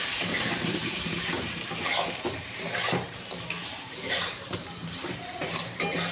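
A spatula stirring and scraping prawns, potato and brinjal in spiced oil in a metal kadai, in irregular strokes about a second apart, over a light frying sizzle.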